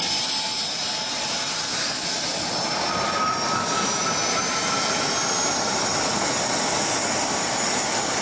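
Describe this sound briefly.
Wren model gas turbine in an RC Bluebird hydroplane running with a steady high whine over a jet hiss.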